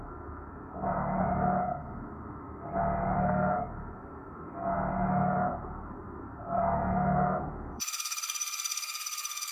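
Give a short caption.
CNC spindle and end mill cutting aluminium along a trochoidal toolpath.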